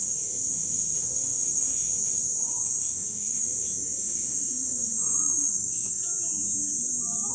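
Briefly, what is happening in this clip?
Steady high-pitched drone of an insect chorus.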